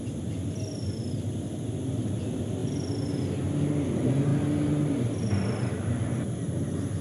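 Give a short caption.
Field insects keep up a steady high-pitched drone.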